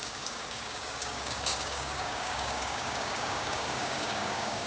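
Chicken giblets and long beans sizzling in a hot wok, a steady crackling hiss, with one light click about one and a half seconds in.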